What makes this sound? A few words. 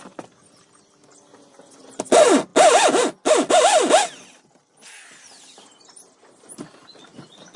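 electric drill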